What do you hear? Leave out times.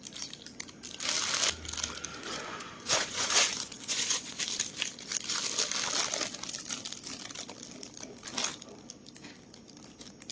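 Thin clear plastic bag crinkling and rustling in irregular bursts as a fried bun is handled and pulled apart inside it.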